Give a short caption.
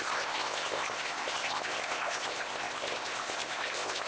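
Reef aquarium water trickling steadily.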